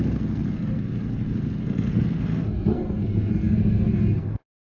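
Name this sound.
motorcycle engine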